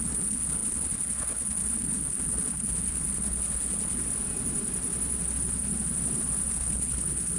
Oigny, France - Locusts
This evening we will sleep outside, in a hot pasture near an old church. Locusts and crickets are singing into the grass and the brambles.
29 July 2017, 21:00